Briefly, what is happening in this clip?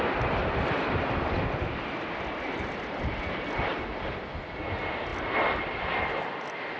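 Boeing 747-400 freighter's four jet engines on final approach.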